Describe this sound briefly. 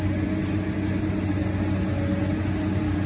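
Heavy diesel engines of excavators and a dump truck running steadily, a low even drone.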